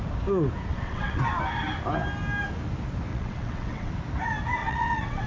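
A rooster crowing: a long held crow about one and a half seconds in, and another near the end.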